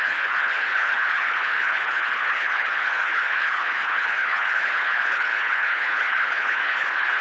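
Steady hiss on a fighter jet's cockpit radio or intercom audio, thin and narrow like a radio channel, with no one talking.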